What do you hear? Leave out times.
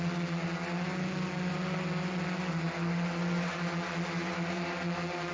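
Y6 multirotor drone's electric motors and propellers running in flight, heard from on board: a steady whine whose pitch wavers slightly up and down as the throttle changes.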